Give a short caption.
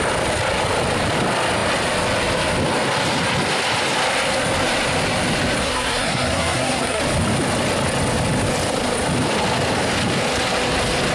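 Airbus H135 helicopter lifting off and climbing away: its twin turbine engines and rotors run loud and steady.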